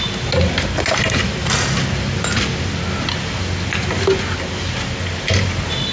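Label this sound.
hand handling parts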